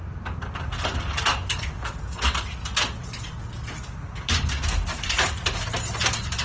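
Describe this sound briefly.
A bunch of keys jangling and clicking in scattered bursts as a door is worked open, with footsteps on a wooden deck, over a steady low rumble.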